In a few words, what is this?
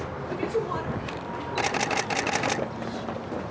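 camera shutter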